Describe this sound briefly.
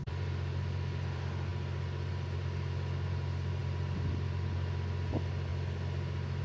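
The Twilight Express Mizukaze's (JR West 87 series) diesel generator engines running steadily at rest, a low even hum.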